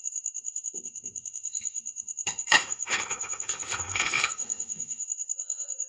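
Aluminium idli plates clinking against each other and the idli stand as they are handled: a sharp metal clink about two seconds in, then a second or so of rattling. A steady, fast-pulsing high tone runs underneath.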